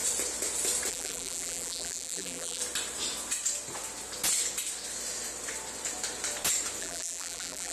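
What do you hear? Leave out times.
An egg frying in a pan gives a steady high sizzle, mixed with small clicks and knocks of spice containers being picked up and handled.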